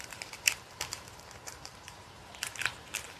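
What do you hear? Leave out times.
Lard in a wok gently frying garlic, cinnamon sticks and star anise, with faint, irregular crackles and pops from the bubbling fat.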